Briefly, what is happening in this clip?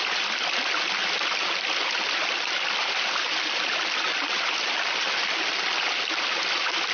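Mountain stream running: a steady, even rush of flowing water that does not let up.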